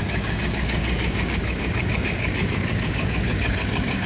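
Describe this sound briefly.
Twin WDG3A diesel locomotives' turbocharged ALCO engines chugging under heavy throttle as the train accelerates away from a stop, a deep rumble that grows louder as they come closer.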